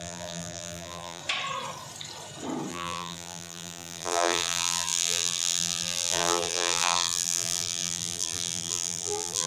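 Chicken gizzard and liver mixture sizzling in a pot while a spoon stirs it and scrapes the pot, with several short scrapes. The sizzle gets much louder about four seconds in and stays loud.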